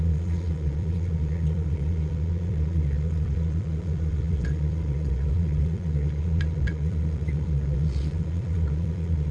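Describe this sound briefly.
Steady low rumble of an idling vehicle heard from inside its cabin, with a few faint light clicks and taps.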